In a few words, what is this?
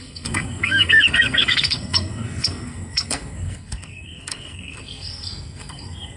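babbler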